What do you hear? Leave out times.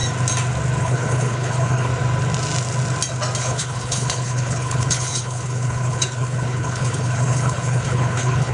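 Metal spatulas clinking and scraping on a steel teppanyaki griddle in short, scattered strokes, over a steady low hum that is the loudest sound throughout.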